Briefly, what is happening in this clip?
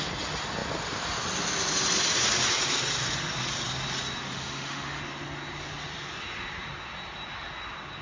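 Cessna 501 Citation business jet's twin turbofan engines passing low overhead on landing approach.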